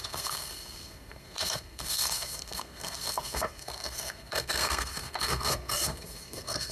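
Sheets of paper rustling and sliding against each other as pages are handled and stacked, with a sharp tap about a second in. Near the end comes a longer rasping stretch of paper being torn along a wooden ruler.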